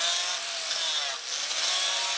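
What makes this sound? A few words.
wood scraping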